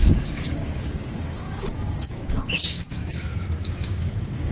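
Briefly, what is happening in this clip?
Kemade (cigen jawa) calling.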